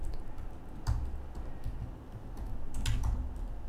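Typing on a computer keyboard: a few keystrokes in short, irregular groups.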